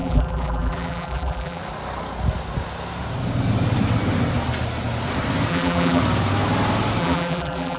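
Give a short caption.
A small car engine running at idle.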